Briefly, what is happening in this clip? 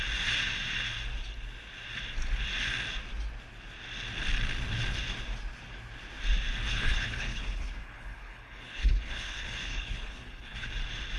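Mountain bike riding fast down a rough trail, heard from a helmet-mounted camera.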